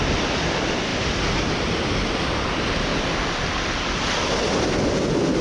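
Ocean surf breaking and washing up the beach, with wind buffeting the microphone; a wave swells louder about four seconds in.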